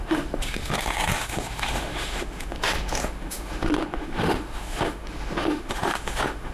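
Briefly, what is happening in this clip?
Close-miked crunching and chewing of soft, frosty foam ice: a steady run of rapid crisp crunches as it is chewed.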